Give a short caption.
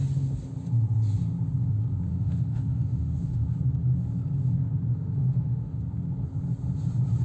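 Car driving on a snow-covered road, heard from inside the cabin: a steady low engine and road rumble with a constant hum, and brief hissy swells of tyre noise.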